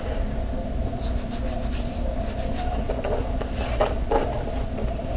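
Hands pulling and pressing a soft sheet of fondant against the side of a cake: faint soft rubbing and rustling, a few slightly louder touches about three and a half seconds in, over a steady low hum.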